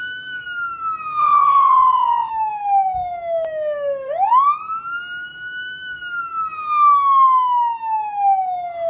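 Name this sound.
siren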